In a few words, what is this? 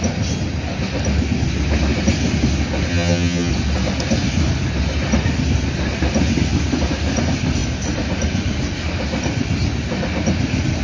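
freight train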